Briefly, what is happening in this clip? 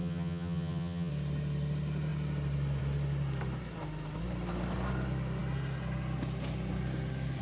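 Komatsu D61EX crawler dozer's diesel engine working under load as the blade pushes soil.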